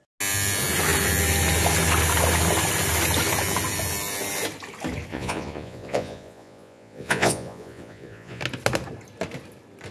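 Top-loading washing machine running with rushing water and a low motor hum, loud and steady for about four seconds. Then it drops away, and a few scattered knocks and rustles follow as clothes are handled in the plastic tub.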